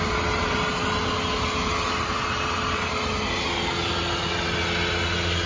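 Steady hum of a small 12-volt inflatable blower fan keeping the decoration inflated, with a low drone underneath.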